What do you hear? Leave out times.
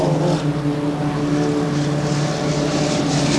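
Formula Ford 1600 race cars' engines running at racing speed as a group of cars drives through a corner. It is a fairly steady engine note.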